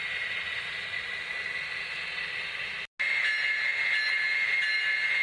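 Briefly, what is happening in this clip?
Model train running along the layout track: a steady high whine with the rolling rattle of its wheels on the rails.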